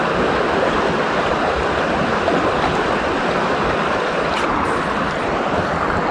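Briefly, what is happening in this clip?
River current flowing over a rocky bed: a steady rush of water.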